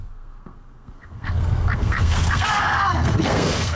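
Duck quacking on a TV commercial's soundtrack, over steady outdoor background noise that comes in about one and a half seconds in; the quack is the loudest sound.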